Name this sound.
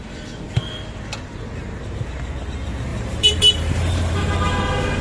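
vehicle horn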